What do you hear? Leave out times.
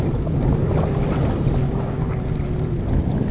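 Wind buffeting the microphone over the steady wash of choppy water around a drifting small fishing boat.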